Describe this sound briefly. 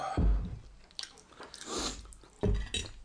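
Close-miked chewing and mouth sounds of people eating, with dull knocks on the table.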